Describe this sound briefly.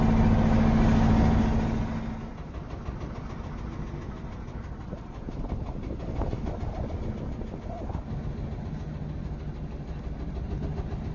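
Boat engine running loud and steady under way.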